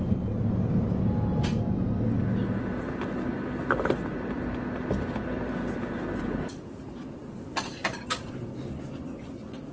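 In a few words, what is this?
vehicle rumble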